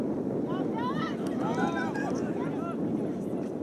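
Wind rushing on the microphone, with faint distant shouts from players on the soccer pitch about a second in and again around two seconds.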